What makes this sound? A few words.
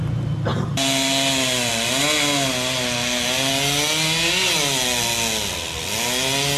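chainsaw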